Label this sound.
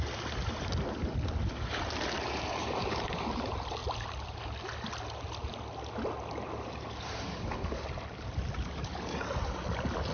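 waves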